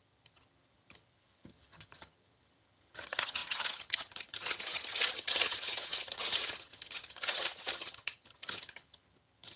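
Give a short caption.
Plastic packaging of a Re-Ment miniature set crinkling and being torn open by hand.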